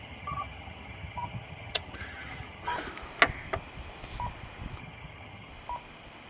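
Short high beeps, about one every second and a half, from a Yaesu ham radio transceiver after a call to a repeater for access, with a few sharp clicks, brief bursts of hiss and low handling knocks.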